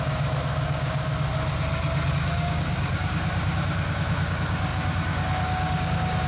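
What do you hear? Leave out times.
EMD SW1500 switcher's diesel engine running with a rapid low throb, coupled to a cut of tank cars.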